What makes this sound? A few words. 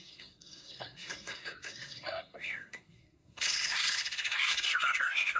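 laughingthrush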